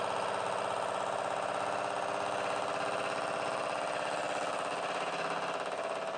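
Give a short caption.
Five-insert carbide face mill taking a 3.5 mm deep cut across bright mild steel under power feed.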